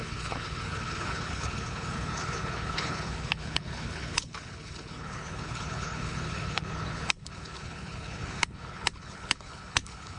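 Hammer striking a building stone to dress it to shape: sharp, irregular strikes a second or so apart, clustered in the second half. An engine runs steadily underneath.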